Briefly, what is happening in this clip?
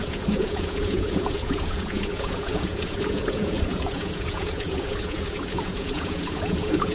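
Steady trickling, pouring water, running without a break.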